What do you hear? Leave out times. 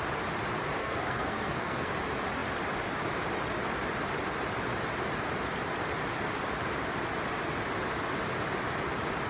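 Shallow stream running over stones: a steady, unchanging rush of water.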